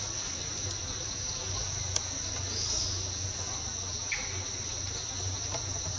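Steady high-pitched chorus of insects in forest, over a constant low rumble, with a single sharp click about two seconds in.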